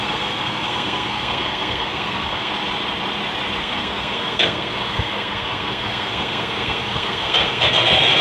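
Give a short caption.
A steady mechanical hum of an engine running.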